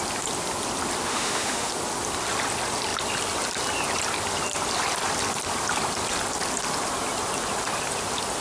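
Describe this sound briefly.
Lake water lapping at the shore: a steady wash with scattered small splashes and clicks.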